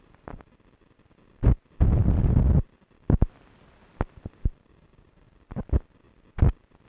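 Scattered loud pops and clicks from an old film's optical soundtrack running over blank, scratched leader, with a short burst of loud low noise about two seconds in.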